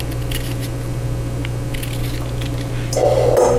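Vegetable peeler scraping the skin off a fresh ginger root in short, light strokes, with a sharper click near the end.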